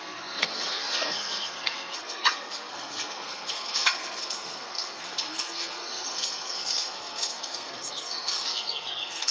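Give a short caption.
Small birds chirping and twittering over a steady outdoor hiss, with a few sharp clicks scattered through.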